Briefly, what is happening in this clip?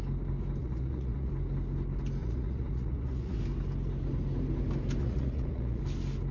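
Stationary truck's diesel engine idling steadily with a constant low hum, heard from the cab, as other heavy trucks pass on the road alongside. Scattered light clicks and knocks come from the cab.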